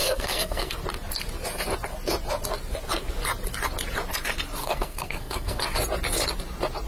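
Close-miked chewing: a person chewing a mouthful of food, with many quick wet clicks and small crunches.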